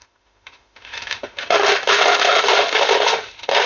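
Ice cubes poured from a bowl into a blender jar, clattering and clinking against the jar and each other. The clatter starts about a second in and stays loud to the end.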